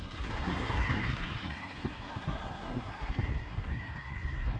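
Road traffic going by, including a motorcycle, swelling about a second in, over a heavy low rumble.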